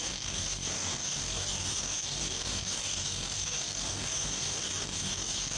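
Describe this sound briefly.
Flow-through ultrasonic cleaning tank running: water pours from a hose into a stainless-steel tray under ultrasonic drive, giving a constant hiss with a high whine on top and a low hum underneath, unchanging throughout.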